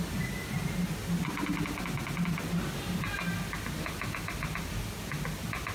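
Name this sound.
interface clicks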